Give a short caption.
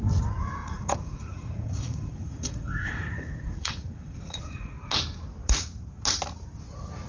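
A metal rod striking terracotta pot shards laid on a flat stone, cracking them down into red grit. The knocks are sharp and irregular.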